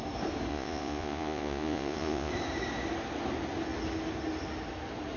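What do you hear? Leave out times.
Train running on rails.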